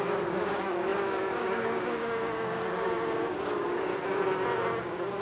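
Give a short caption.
Steady buzzing of a swarm of bees, several pitches droning together and wavering slightly.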